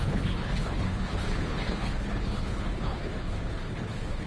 Walking through the street, Traffic Sound, Shopping Street